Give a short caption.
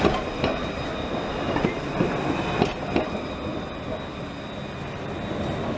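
Alstom Citadis light-rail tram running past close by on grassed track. Its wheels give a run of sharp clicks over the rails as the cars go by, over a steady rumble and a thin high whine.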